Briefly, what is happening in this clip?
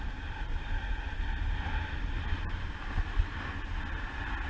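Snowboard sliding and carving down a snow slope.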